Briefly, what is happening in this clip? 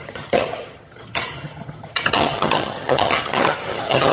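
Skateboard wheels rolling on concrete with scattered clicks.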